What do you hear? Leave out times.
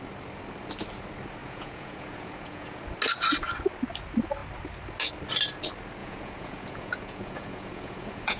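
Metal spoon and chopsticks clinking against stainless steel plates and bowls while eating: several short, sharp clinks at irregular intervals.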